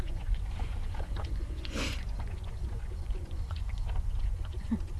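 A small dog eating porridge from a bowl: quick, irregular wet chewing and smacking, with a brief rustle about two seconds in.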